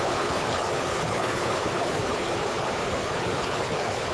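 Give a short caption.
Steady rush of moving water, an even hiss with no break.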